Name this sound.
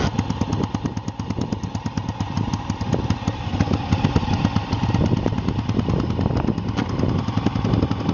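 motorcycle engine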